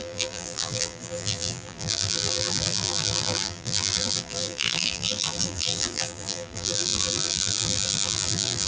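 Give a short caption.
Coloured graphite pencil scribbling on paper in quick back-and-forth strokes as colours are swatched, in several runs with pauses between.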